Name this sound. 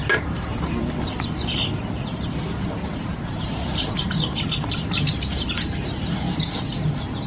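cleaver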